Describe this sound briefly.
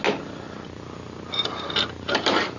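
Loose steel gears and a shaft clinking and knocking against each other and the gearbox housing as a lathe quick-change gearbox is taken apart by hand: a few separate sharp clinks.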